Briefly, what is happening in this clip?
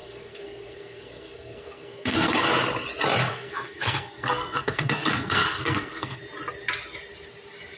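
Kitchen handling sounds.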